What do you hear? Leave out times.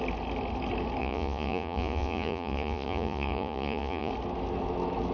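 Steady wind rumble on the microphone with the rolling noise of a touring bicycle on a paved road.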